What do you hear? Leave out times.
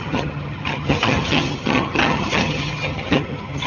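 Steady low hum of an ultra-low (–80 °C) laboratory deep freezer's refrigeration unit running.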